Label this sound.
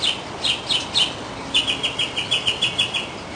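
songbird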